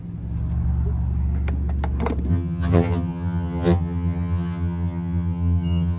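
A steady low hum runs under a series of clicks and knocks as the fuel nozzle is handled and the truck's fuel door is pushed shut. About five and a half seconds in, the gas pump's button gives one short beep.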